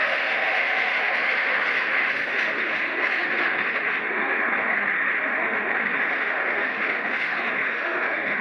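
Steady rushing jet noise from a Sukhoi Su-30MKI's twin Saturn AL-31 turbofan engines, heard from the ground as the fighter manoeuvres overhead.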